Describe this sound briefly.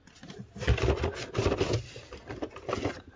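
Cardboard boxes being handled: a boxed Funko Pop figure is slid out of a cardboard shipping box with irregular scraping and rustling.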